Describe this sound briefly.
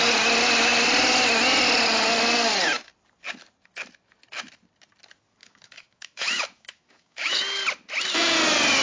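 Ryobi P251 brushless hammer drill boring into a concrete block with a masonry bit.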